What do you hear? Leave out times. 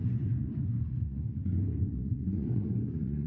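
Yamaha R15 V1's 150 cc single-cylinder four-stroke engine through an Akrapovic aftermarket exhaust, revving hard as the bike pulls away inside a small tunnel.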